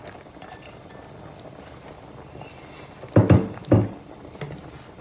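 Two clunks of kitchenware about half a second apart, a little over halfway through.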